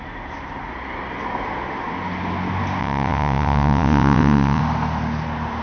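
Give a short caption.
A car passing by on the road.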